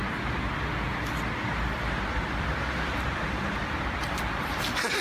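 Steady low outdoor background rumble with no distinct event, of the kind left by distant traffic. Near the end a man's voice breaks in loudly.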